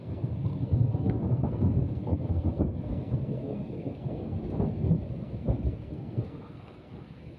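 Thunder rumbling over heavy rain, loudest in the first half and dying away over the last few seconds while the rain keeps falling.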